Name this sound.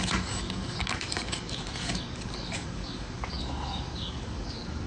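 clicks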